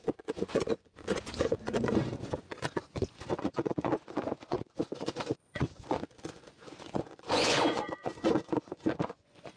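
Sped-up clatter of timber being handled and positioned on a mitre saw: a quick, irregular run of knocks and clicks of wood on the saw's table and fence, with a louder noisy burst about seven and a half seconds in and a sharp knock shortly after.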